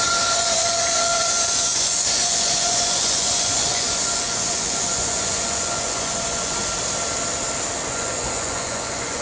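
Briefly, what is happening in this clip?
InterCity 125 (HST) Mark 3 coaches rolling past along the platform, a steady rumble of wheels on rail.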